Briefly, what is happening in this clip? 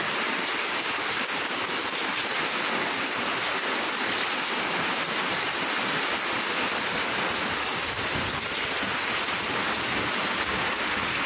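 Steady rain falling during a thunderstorm, a constant even patter with no thunder heard.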